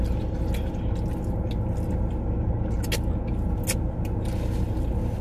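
Steady low rumble of a car cabin on the move, with a few short clicks.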